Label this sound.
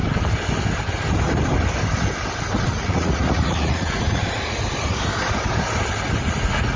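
brazing torch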